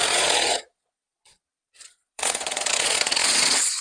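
Protective film being peeled off a clear plastic sheet, in two long, loud pulls: the first ends about a second in, the second starts a little after halfway and runs almost to the end.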